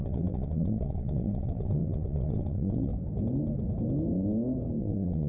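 A drag race car's engine idling with an uneven, choppy note, then revved up and back down about four to five seconds in.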